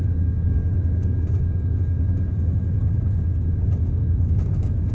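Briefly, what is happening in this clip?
Engine of a DB class 294 diesel-hydraulic shunting locomotive running steadily while under way, heard from inside the cab. The sound is a low drone with a steady high whine over it and scattered clicks.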